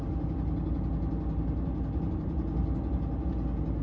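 Steady low engine drone of a JR Shikoku 2000 series diesel railcar, heard inside the passenger cabin.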